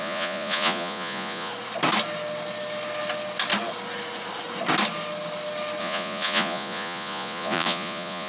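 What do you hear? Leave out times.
SANYO MPT-C10 printer printing a graphic line by line.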